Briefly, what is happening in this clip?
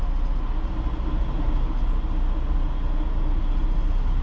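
A truck engine running with a steady drone.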